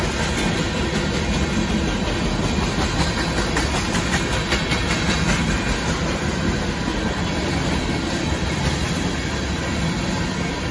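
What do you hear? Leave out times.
Freight train tank cars rolling past close by: a steady, loud rumble of wheels on rail, with the clicks of the wheels going over the rail joints.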